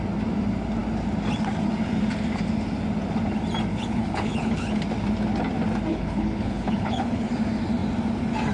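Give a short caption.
JCB backhoe loader's diesel engine running steadily as the arm digs and swings, with scattered sharp knocks and clatters of brick rubble being scooped and dropped into a tractor trolley.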